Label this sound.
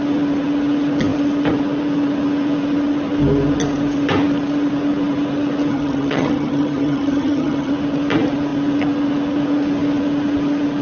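fork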